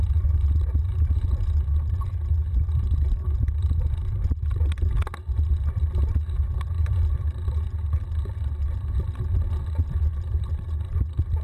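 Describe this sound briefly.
Heavy wind rumble and buffeting on a mountain-bike-mounted camera's microphone while riding a dirt trail, with tyre and trail noise underneath and a few sharp knocks from bumps.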